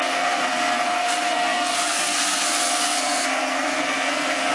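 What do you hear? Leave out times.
Motor-driven coconut shredding machine running steadily, grinding coconut flesh, with a constant whine over a rough grinding noise.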